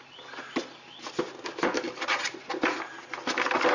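Plastic clicks, knocks and scrapes from hands unfastening and working loose the air-cleaner cover on a Kawasaki FS730V V-twin mower engine. There is a short sharp knock about every half second, and a longer rattling stretch near the end.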